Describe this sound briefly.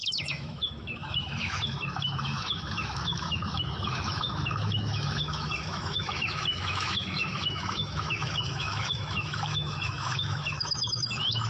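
Continuous splashing and sloshing from a mass of carp and koi crowding and thrashing at the water surface, with many short high chirps through it.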